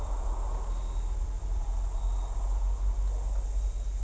amb forest night
Ambience of a forest in the village Pontoiraklia, Kilkis in Greece, recorded during a summer night.
ambience, atmo, atmos, atmosphere, background, background-sound, field-recording, forest, moon, night, outdoor, soundscape